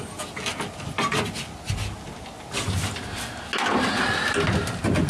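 Screwdriver prying at a stuck rubber fuel filler hose on a metal fuel tank: irregular scrapes and clicks, with a sharper knock nearly three and a half seconds in.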